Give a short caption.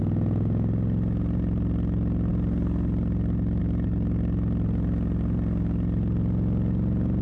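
Triumph Scrambler 1200 XC's 1200 cc parallel-twin engine running under way, recorded raw from the bike.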